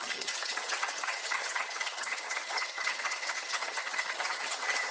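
Audience applauding, many hands clapping together; it starts sharply at the end of a spoken speech and holds steady.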